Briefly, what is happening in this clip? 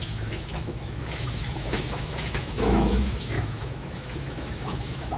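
Water running and splashing while a piglet pen is washed out, with a few short, low, louder sounds mixed in.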